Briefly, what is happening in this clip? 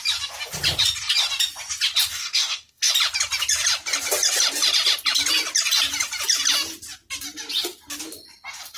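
Zebra finches calling and chattering.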